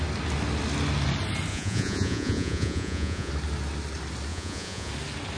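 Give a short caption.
City street traffic: vehicles passing close by. The loudest pass.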